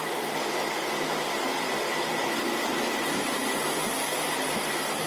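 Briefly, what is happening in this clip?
Hot-air rework blower blowing steadily, with a faint steady high whine, as it heats the underside of a phone board's charging connector to reflow its solder.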